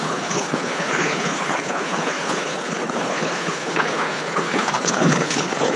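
Ice hockey on an outdoor rink: skate blades scraping and carving the ice in a steady hiss, with a few sharp clicks of sticks and puck about three and a half and four and a half seconds in.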